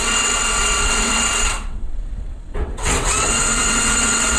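Cordless drill-driver running in two bursts of about two seconds each, a steady motor whine with a short pause between, turning screws on the dryer's sheet-metal top panel.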